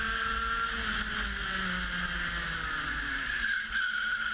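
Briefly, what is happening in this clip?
Onboard sound of a Rotax Max 125cc two-stroke kart engine at racing speed, its revs climbing steadily along the straights and dropping sharply under braking into the corners.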